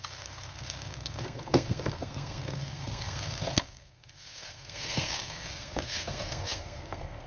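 Creek water sloshing and splashing against the plastic hull of a small RC boat, picked up by a camera mounted on the boat, with irregular surges. Two sharp knocks, the louder one about three and a half seconds in, come from the hull being bumped.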